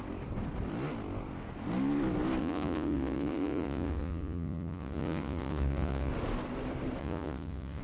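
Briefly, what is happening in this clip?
Honda CRF450R's single-cylinder four-stroke engine revving hard on a motocross track.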